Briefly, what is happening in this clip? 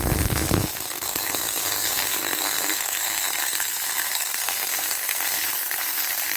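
MIG welder arc crackling as a 3 mm steel repair plate is welded onto the chassis rail.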